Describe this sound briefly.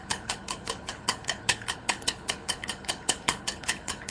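Eggs being beaten with a wire hand whisk in a plastic bowl.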